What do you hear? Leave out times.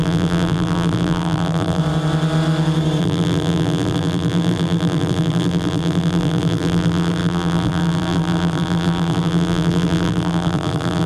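Quadcopter drone's propellers humming steadily in flight, one unbroken pitched tone with overtones, picked up by the drone's own microphone.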